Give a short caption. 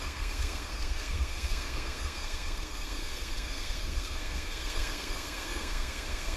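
Rushing whitewater of a river heard from a kayak, a steady hiss and rush, with wind buffeting the microphone in low gusts.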